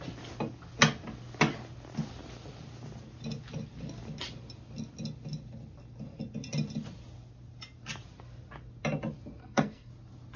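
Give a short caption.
Hand tools clicking and clinking against metal parts of a stripped-down scooter engine.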